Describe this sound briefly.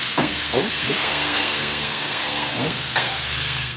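Vehicle lift lowering a car body onto its engine cradle.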